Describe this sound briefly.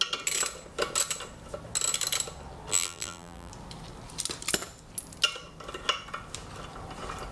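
Small metal clinks and clicks as a bolt-type valve spring compressor is fitted and lined up over a valve spring on a Honda K-series cylinder head.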